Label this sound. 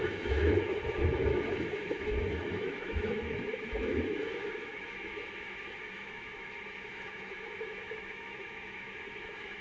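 swimmer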